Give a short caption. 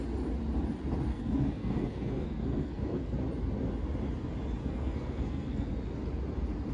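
An R46 subway train runs through a station without stopping.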